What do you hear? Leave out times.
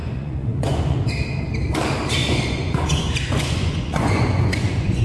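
Badminton rally: irregular sharp racket strikes on the shuttlecock and players' footfalls on the court, over a steady low hum.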